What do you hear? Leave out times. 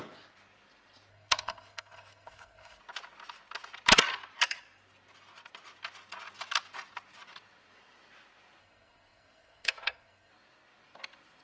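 Many sharp metallic clicks and clinks at an irregular pace from a 10 mm socket and wrench being handled and used to undo two small screws.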